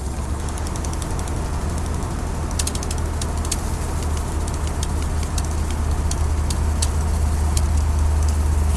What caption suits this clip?
reel to reel tape machine start stop rewind ffwd close no wind noise
machine, reel, stop, start, ffwd, tape, rewind